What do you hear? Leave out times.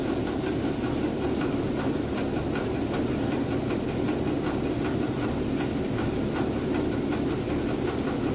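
Tractor-driven Star 'Tokri model' wheat thresher running steadily while wheat sheaves are fed in: a loud, dense churning rumble over the steady hum of the Mahindra tractor's engine.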